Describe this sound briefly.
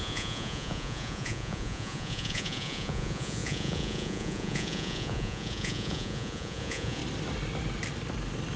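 Street traffic: motorcycles and motorized tricycles running and passing, a dense low engine rumble.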